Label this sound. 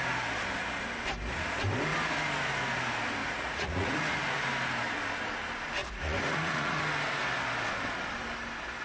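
car engine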